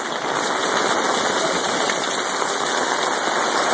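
Heavy rain falling steadily: an even, unbroken hiss of downpour.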